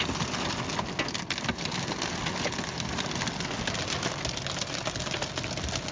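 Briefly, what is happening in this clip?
Heavy downpour drumming on a car's roof and windshield, heard from inside the car as a loud, dense patter.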